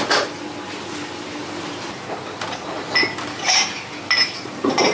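Dishes and utensils clinking, four or five short ringing knocks in the second half, over a steady hum.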